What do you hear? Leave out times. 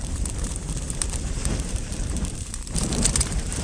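Wind buffeting the microphone of a handlebar-mounted camera on a mountain bike speeding down a dirt trail, with steady tyre noise and frequent rattling clicks from the bike over the bumps.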